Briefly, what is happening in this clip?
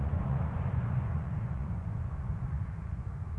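Boeing 777-200ER's two turbofan engines at takeoff thrust during the takeoff roll.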